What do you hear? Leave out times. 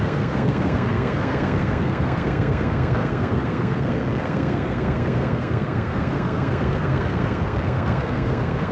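Heavy, steady wind rush on an action camera's microphone as a Super73 Z1 electric bike runs flat out, speeding up from about 28 to 37 mph on a quarter-mile pull.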